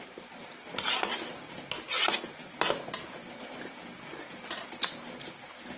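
Close-up eating sounds: wheat noodles slurped up in a few loud, noisy sucks in the first half, with short sharp clicks of a fork against the plate after them.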